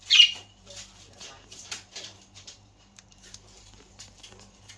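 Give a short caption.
Pet budgerigars giving short, sharp chirps.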